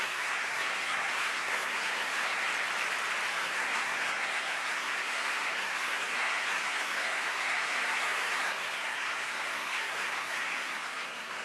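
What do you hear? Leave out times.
Large crowd applauding steadily.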